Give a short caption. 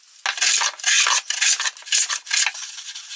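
Metal bench hand plane shaving wood in rapid short strokes, trimming glued-in blocks that stand proud of the surface down flush.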